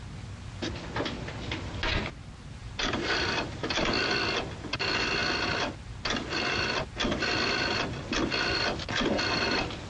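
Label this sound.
telephone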